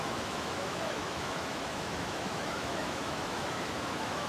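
Steady rush of a fast-flowing mountain stream.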